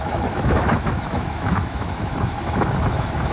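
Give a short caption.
Heavy dump trucks running, with several loud knocks and clanks standing out over the steady engine noise.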